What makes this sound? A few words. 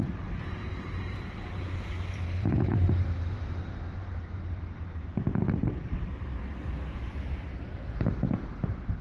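fireworks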